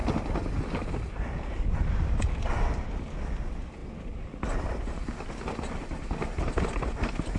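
Downhill mountain bike riding fast over a rough trail: tyres on dirt and rock, with the chain and frame rattling and wind buffeting the microphone. The noise drops briefly about three and a half seconds in, then picks up again.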